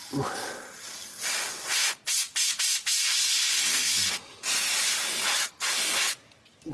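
Aerosol spray can hissing in several bursts, the longest about a second and a half, as solvent is sprayed through its straw into the dirt-packed square socket of a differential plug.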